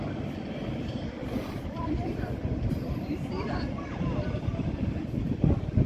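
City street ambience: a steady low rumble of traffic with indistinct chatter of people around.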